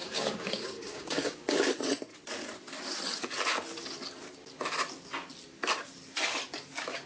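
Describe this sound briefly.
Hand float scraping and swishing across wet cement screed in irregular strokes, with short sharp scrapes and clinks.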